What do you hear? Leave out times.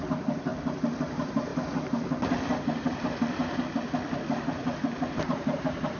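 Three-cylinder Callesen 427 CO marine engine running with an even, pulsing beat.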